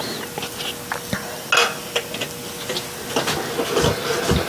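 Metal hand tools clinking and tapping against a steel machine table as they are picked up and set down, with one sharper ringing metallic clank a little under two seconds in. A faint steady hum runs underneath.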